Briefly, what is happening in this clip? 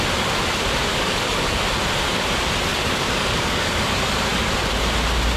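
Steady, even rush of falling water, like a waterfall.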